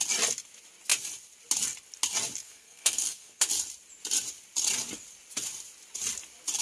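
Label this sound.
wok stirring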